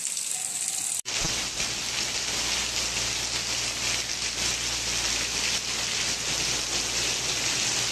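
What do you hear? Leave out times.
Heavy rain pouring onto the ground, a steady hiss of falling water.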